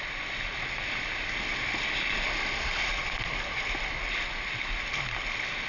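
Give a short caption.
River water rushing and splashing around a kayak as it runs a small whitewater rapid.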